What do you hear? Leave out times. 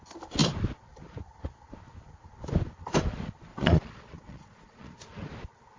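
Knocks and clatter of metal hand tools and clamps being handled against wood on a workbench.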